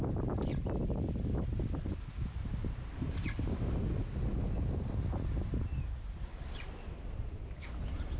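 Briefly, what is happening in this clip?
Wind buffeting the microphone in gusts, a heavy low rumble that swells and eases, over the wash of choppy moving water.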